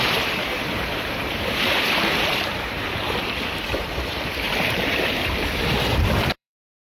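Shallow sea waves washing and splashing close around the microphone, with wind rumbling on it. The wash swells louder at the start and again about two seconds in, then the sound cuts off abruptly near the end.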